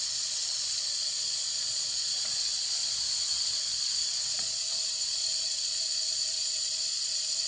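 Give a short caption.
Think Gizmos Gyro Zoomer mini RC helicopter's tiny electric motors running in a steady high-pitched whir, its rotors spinning while it is held in the hand. The owner suspects a split gear slipping on the motor shaft, which keeps it from lifting off.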